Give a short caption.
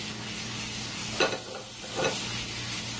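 Kidney beans with chopped onion, leek and cabbage sizzling in a hot frying pan on a gas burner, a wooden spatula stirring and now and then scraping and knocking against the pan. A steady low hum runs underneath.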